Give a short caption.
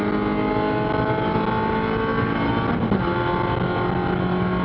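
Spec Miata race car's four-cylinder engine at full throttle, heard from inside the cockpit.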